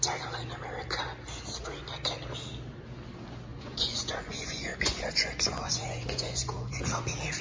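A person whispering in short breathy bursts, with no clear words, over a low steady hum.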